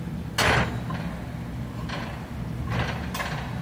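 Kitchen handling sounds at a stove: one sharp knock about half a second in, then three fainter clicks and clatters over the next few seconds.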